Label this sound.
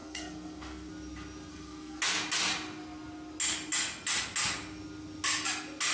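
hammer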